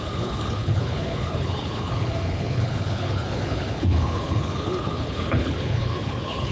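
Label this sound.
city ambience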